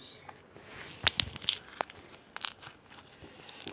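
Homemade slime made from glue and Persil detergent being squeezed and pressed by hand, giving irregular sharp pops and crackles from about a second in.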